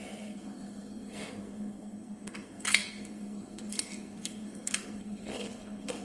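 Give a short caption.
Spoon tapping and cracking the hard caramelized sugar crust of a crème brûlée: a scattered series of sharp, crisp cracks and clicks.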